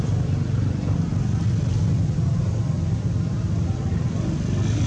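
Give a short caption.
A steady low engine rumble, like a motor running nearby.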